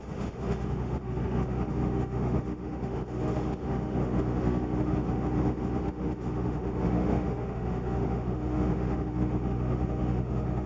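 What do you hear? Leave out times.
1998 New Flyer D30LF diesel transit bus cruising: steady engine and drivetrain drone mixed with road noise, heard from inside the passenger cabin.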